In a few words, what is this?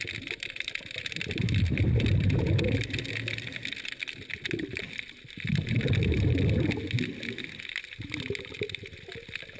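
scuba bubbles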